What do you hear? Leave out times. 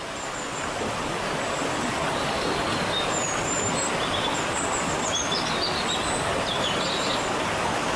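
Outdoor nature ambience.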